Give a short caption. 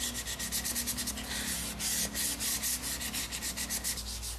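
Sanding pine wood across several cut-together clips.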